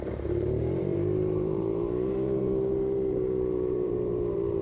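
Small 50cc four-stroke (QMB139-type) scooter engine pulling away. Its pitch rises over the first two seconds, then holds steady at a cruising speed.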